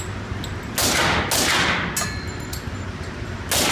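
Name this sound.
pistol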